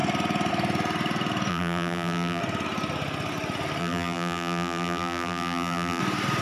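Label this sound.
tiller engine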